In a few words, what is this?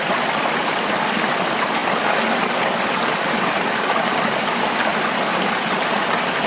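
river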